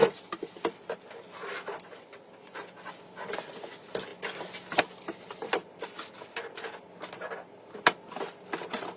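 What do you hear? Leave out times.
Cardboard box and packaging being handled while a handheld vacuum cleaner and its cord are unpacked: irregular rustles, scrapes and light knocks.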